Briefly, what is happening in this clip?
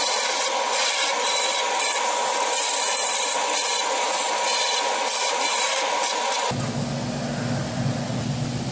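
Power carving tools grinding wood with carbide burrs, in cut-together segments. After a quiet start there is a rasping grind over a motor hum.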